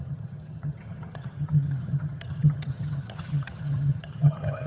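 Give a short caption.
Table tennis rally.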